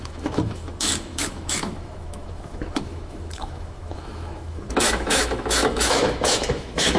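Hand ratchet clicking as it tightens the headlight's mounting bolts: a few clicks about half a second in, then a quicker run of clicks from about five seconds on.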